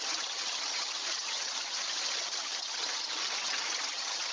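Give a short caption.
Small, shallow forest stream flowing over stones: a steady, even rush of water.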